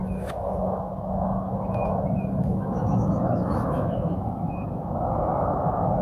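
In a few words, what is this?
aircraft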